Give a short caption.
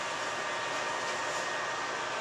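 Steady whir of machine-shop machinery.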